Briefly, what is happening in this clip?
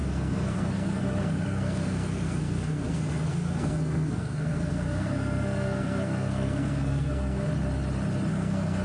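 CFMoto CForce 1000 ATV's V-twin engine running steadily under light throttle while the quad is ridden at low speed, its pitch wavering only slightly.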